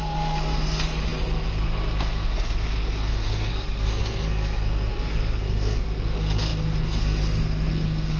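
John Deere 6820 tractor's six-cylinder diesel engine running steadily under plough load, heard from inside the cab. A few light rattling clicks come through over the engine.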